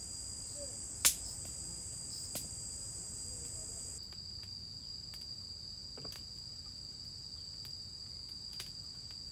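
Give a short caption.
A chorus of insects chirring steadily in high, unbroken tones.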